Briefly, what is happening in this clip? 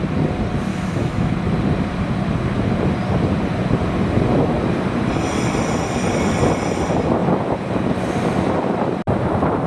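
Irish Rail 22000 Class ICR diesel multiple units approaching along the platform.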